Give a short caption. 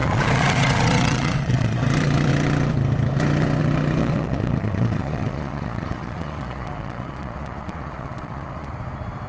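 Utility ATV engine running as it is ridden across loose sand, its pitch rising and falling with the throttle.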